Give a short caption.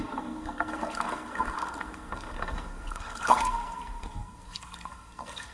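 Hands splashing and swirling water in a large clear bowl played as a percussion instrument, with trickling and dripping and small clicks.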